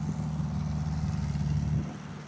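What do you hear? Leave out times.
Mitsubishi engine of a crawler-tracked rice-hauling cart running steadily as the loaded cart drives across the field, with an even pitch.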